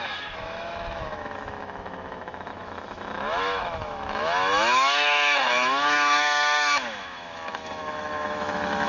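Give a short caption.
Arctic Cat snowmobile engine revving in several bursts, its pitch climbing and dropping with each throttle blip.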